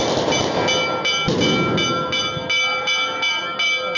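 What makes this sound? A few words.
bell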